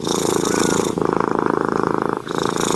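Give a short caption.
Domestic cat purring loudly and steadily.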